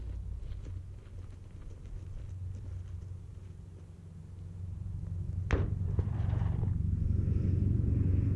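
A single sharp crack of a gunshot a little past halfway, over a steady low rumble that grows louder after it.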